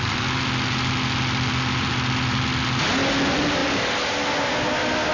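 Two nitro-burning Top Fuel drag motorcycles running steadily at the start line. About two and a half seconds in, the sound turns suddenly louder as they launch and race down the strip, with engine pitch gliding.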